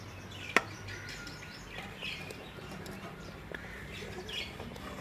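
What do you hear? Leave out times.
A metal ladle tapping against an aluminium cooking pot of thick simmering ketchup.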